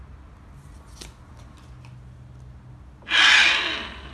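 Mitre gauge fence being adjusted on the table saw: a faint click about a second in, then a short metallic scrape lasting under a second, about three seconds in.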